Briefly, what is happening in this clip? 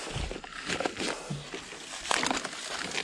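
Rustling in dry grass with scattered clicks and knocks as a mountain bike is handled and lifted up off the ground.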